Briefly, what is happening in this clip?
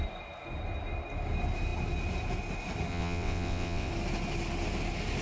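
Diesel locomotive passing close by over a steel rail bridge: a heavy low rumble with a steady high-pitched whine on top.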